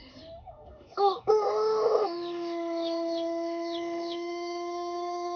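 Pelung rooster's long crow, starting about a second in with a loud opening and then held at one steady pitch to the end. Small birds chirp faintly behind it throughout.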